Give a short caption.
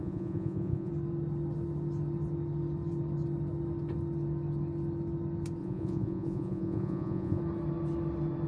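Cabin noise of an Airbus A320-214 with its CFM56-5B engines running.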